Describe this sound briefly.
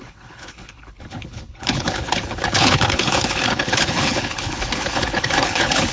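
Paper fast-food wrappers and bag crinkling and rustling as food is handled, with chewing.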